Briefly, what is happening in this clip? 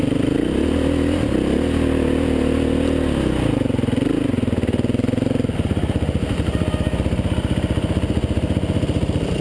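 Off-road dirt-bike engine heard through a helmet-mounted camera, its revs rising and falling constantly as it is ridden over rough trail.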